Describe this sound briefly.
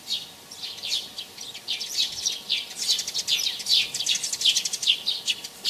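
Small songbirds chirping: quick runs of short, high, falling notes that go on throughout.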